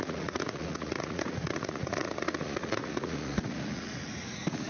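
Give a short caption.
Aerial fireworks display: a dense, unbroken barrage of shell bursts and crackling stars.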